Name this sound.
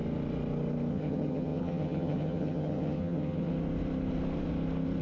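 motorcycle engine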